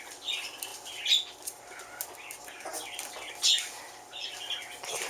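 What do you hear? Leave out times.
Shetland Sheepdog puppies wrestling and playing: a busy patter of claws scrabbling on a hard floor and plastic balls knocking, broken by several short, high puppy squeaks or yips.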